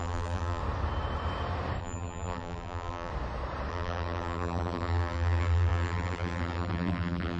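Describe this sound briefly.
Night city street traffic: a steady low rumble of car engines and road noise from passing vehicles.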